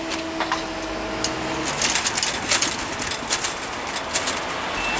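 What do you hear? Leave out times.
Level crossing barrier rising after a train has passed.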